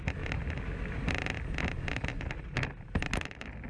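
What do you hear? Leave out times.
Polaris RZR XP 1000 side-by-side heard from on board while driving a dirt track, its parallel-twin engine running steadily under way. Frequent short knocks and rattles come through from the rough ground.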